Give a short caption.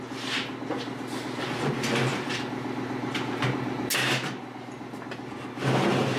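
Hammer blows on a wooden 2x4 frame, some single and some in quick runs, over a steady mechanical hum.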